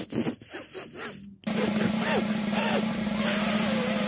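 A few quick rubbing, brushing strokes, then a steady low hum starts suddenly about one and a half seconds in, with a wavering higher tone over it, like Noo-Noo's vacuum-cleaner sound.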